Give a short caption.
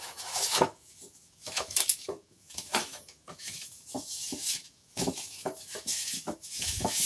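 Paper stencil sheets in a clear plastic sleeve being pulled from a cardboard box and leafed through: irregular rustling and crinkling.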